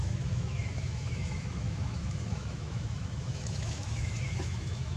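Outdoor background noise: a steady low rumble, with three faint, short high calls that fall in pitch.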